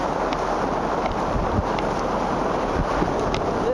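Whitewater rapids rushing around an inflatable kayak in a steady loud wash of water, mixed with wind on the microphone, with a few light splashes or knocks.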